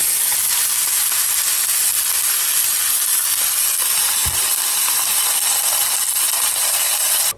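Kipper fillets frying in butter in a frying pan: a steady sizzle that cuts off suddenly near the end.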